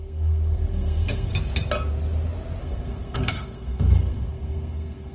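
A metal fork clinks against a ceramic bowl as squares of breaded noodles are dipped in beaten egg: a few light clinks in small clusters between about one and three and a half seconds in, over a steady low hum.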